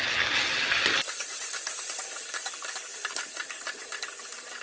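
Pork and dried bottle gourd sizzling in a hot pan as they are stirred, with many quick clicks of the utensil against the pan. About a second in the sizzle changes abruptly to a thinner, higher hiss.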